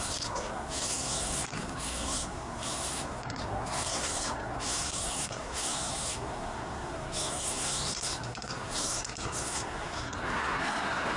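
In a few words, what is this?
spray paint can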